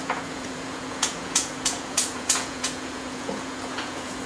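A quick run of about six light, sharp clicks, roughly three a second, then a couple of fainter ticks, from small tools being handled at a phone-repair bench. A steady electrical hum runs under them.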